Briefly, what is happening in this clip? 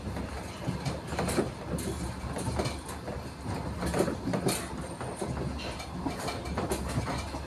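A passenger train running, heard from inside the carriage: a steady low rumble with irregular clicks and knocks of the wheels on the track.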